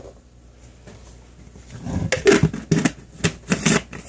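A quick, irregular run of sharp clicks and rattles from something being handled close by, starting about halfway through after a near-quiet first half.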